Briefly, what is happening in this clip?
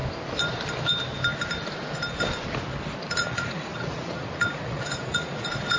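Small bear bell jingling irregularly with the wearer's steps, each strike ringing at the same bright pitches, over a steady rush of a mountain stream.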